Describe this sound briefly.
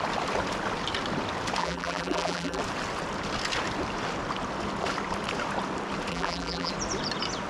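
Shallow river current flowing steadily around a wading angler.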